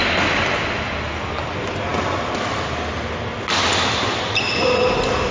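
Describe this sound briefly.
Badminton rally: sharp racket strikes on the shuttlecock.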